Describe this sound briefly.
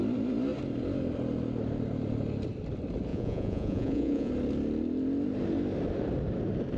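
Dirt bike engine heard close from an onboard camera, revving up and down as the bike is ridden round a motocross track.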